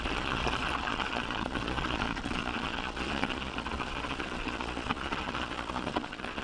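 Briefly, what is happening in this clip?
Mountain bike riding down a rocky dirt trail: tyres crunching over stones with frequent clattering knocks from the bike.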